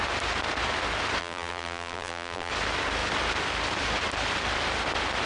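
Surface noise of an old film soundtrack: a steady hiss with a few sharp clicks scattered at irregular moments.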